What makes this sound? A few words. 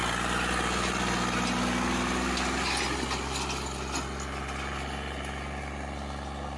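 tractor engine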